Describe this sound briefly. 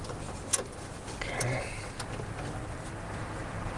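Wiring and bullet connectors being worked into a plastic clip inside a car door.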